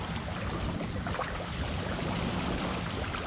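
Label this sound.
waves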